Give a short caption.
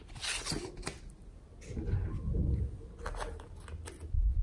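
A plastic stick scraping pressed eyeshadow powder out of the pans of a plastic makeup palette, in irregular short scratching strokes with a few sharp clicks and taps.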